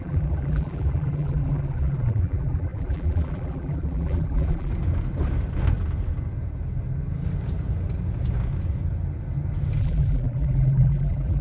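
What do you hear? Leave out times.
Engine and road noise of a moving motor vehicle, the low engine note rising and falling as it speeds up and slows.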